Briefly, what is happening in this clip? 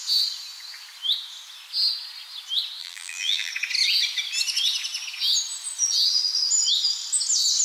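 Songbirds singing.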